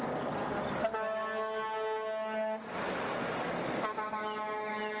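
Truck air horn blowing two long blasts, the first about a second in and the second starting near the end, over the steady noise of truck engines and traffic.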